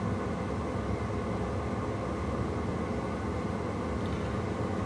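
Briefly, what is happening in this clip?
Steady low rumble of a stationary car running, heard from inside the cabin.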